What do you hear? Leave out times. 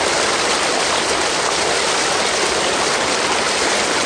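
Steady sound of running, splashing water.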